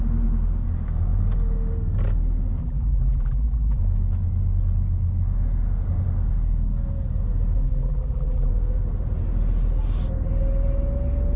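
Lorry engine and road noise heard inside the cab, a steady low drone. A single click comes about two seconds in.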